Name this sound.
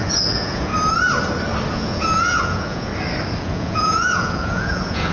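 bird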